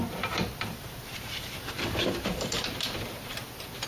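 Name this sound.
rocker arm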